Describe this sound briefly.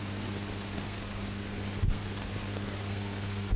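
Blank soundtrack of a silent film transfer: a steady low electrical hum and hiss, broken by a few sharp clicks.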